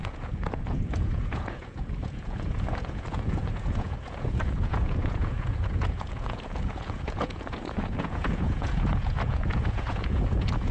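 Wind buffeting a helmet-mounted camera's microphone as a mountain bike descends, with frequent sharp knocks and rattles from the bike rolling over rocky ground.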